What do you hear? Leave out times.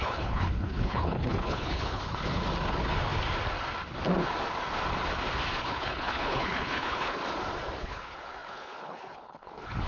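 Skis carving and scraping over groomed snow on a downhill run, with wind rushing over the microphone.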